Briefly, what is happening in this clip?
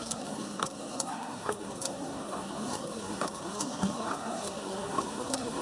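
Flexographic sticker printing press running steadily.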